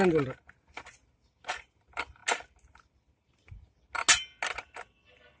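Scattered metal clicks and clinks of a spanner being fitted and turned on the nut that holds a three-tooth steel blade on a brush cutter's gearhead, the sharpest about four seconds in.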